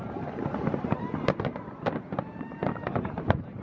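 Aerial fireworks display: a rapid, irregular string of sharp bangs and crackles over a continuous rumble, with a few faint whistles gliding in between; the loudest bang comes about three and a half seconds in.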